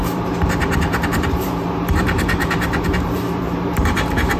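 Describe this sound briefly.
A coin scraping the coating off a scratch-off lottery ticket in quick back-and-forth strokes. The strokes come in a few runs with short pauses between them, and there are a few dull knocks against the table.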